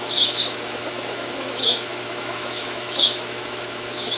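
Small birds chirping: short high chirps about once every second or so, with a few quicker ones near the end.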